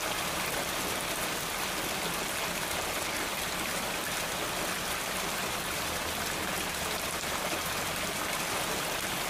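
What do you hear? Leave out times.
A steady, even hiss of noise, like rain.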